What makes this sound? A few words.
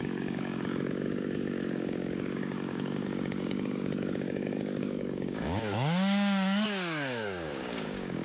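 chainsaw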